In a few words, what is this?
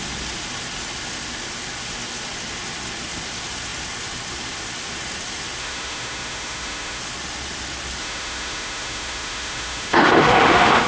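thunderstorm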